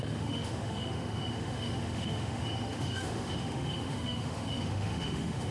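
Steady low rumble of a motorcycle engine and road noise while riding, with a short high chirp repeating evenly about twice a second.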